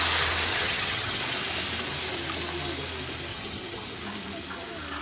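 Blended beans being poured into a frying pan of hot oil, sizzling and hissing. The sizzle is loudest at the start and dies down gradually as the pan fills.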